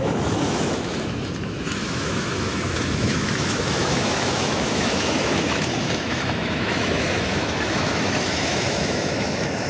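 Ocean surf breaking and washing up the sand in a steady rush, growing a little louder about one and a half seconds in.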